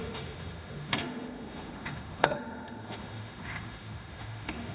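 Round wooden turned blanks being handled on a copy-milling lathe, knocking against its steel frame and guides: four sharp knocks, the first three ringing briefly, over a low steady hum.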